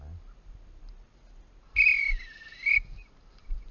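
One blast of about a second on a dog-training whistle, high-pitched with a slight dip in pitch in the middle, about halfway through. Soft low thumps come before and after it.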